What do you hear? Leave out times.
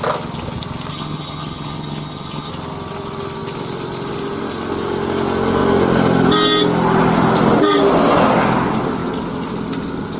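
Motor vehicles pass on a nearby road.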